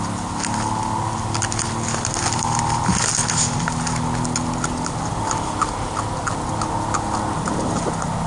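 Sharp clicks and crackles over a steady low rumble, thickest about three seconds in, then a run of small evenly spaced ticks, about three a second, that stops near the end.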